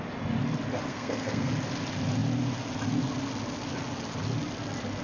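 Green batter frying in a pan of hot oil: a steady sizzle and crackle, over a low, steady rumble.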